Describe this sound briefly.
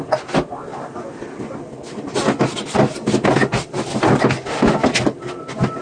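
Removable metal grill plates of a sandwich toaster clattering as they are handled and set down at a steel kitchen sink.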